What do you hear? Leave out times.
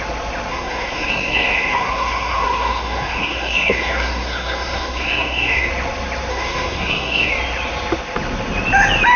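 Forest birds calling.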